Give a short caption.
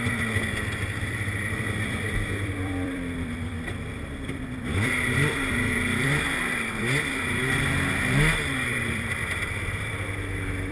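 Snowmobile engine running under load, its pitch rising and falling again and again as the throttle is opened and eased off.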